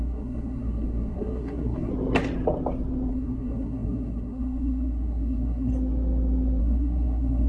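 Caterpillar 277 compact track loader's diesel engine running steadily, with a sharp clank about two and a half seconds in and a smaller one right after.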